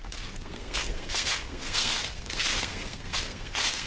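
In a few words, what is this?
footsteps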